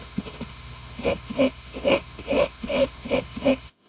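A run of short breathy vocal sounds, about two a second, eight in all, starting about a second in and cutting off suddenly near the end.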